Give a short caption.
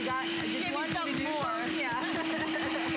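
DASH high-speed blender motor running at a steady pitch while it grinds whole coffee beans.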